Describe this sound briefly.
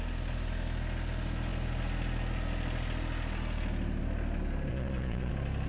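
Heavy-equipment engines running steadily at low revs: a Kubota KX91-2 compact excavator's diesel and a compact loader tractor.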